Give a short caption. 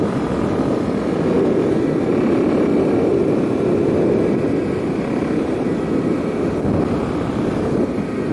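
Kawasaki KLX300 single-cylinder four-stroke through a carbon Delkevic slip-on exhaust, pulling away through the gears.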